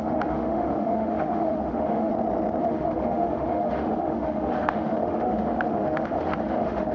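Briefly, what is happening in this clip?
Steady wind and road noise on a camera riding on a moving bicycle, with motor traffic on the road alongside and occasional short rattling clicks from bumps in the road surface.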